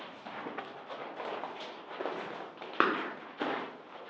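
Footsteps crunching irregularly on the rough, gravelly floor of a rock tunnel, with one louder thump about three seconds in.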